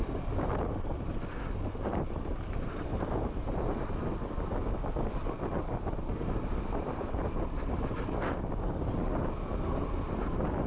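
Wind buffeting the camera microphone over a KTM Adventure motorcycle running on a dirt trail, a steady, loud noise with no clear engine note standing out.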